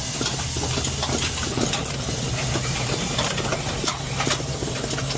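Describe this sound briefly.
Automated terminal-capacitor assembly machine running: a steady hiss of compressed air with frequent irregular clicks and clacks from its pneumatic cylinders and moving parts, over a low hum.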